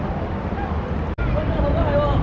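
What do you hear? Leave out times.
Voices of players and spectators shouting on a football pitch, heard from a distance, over a steady low rumble on the microphone.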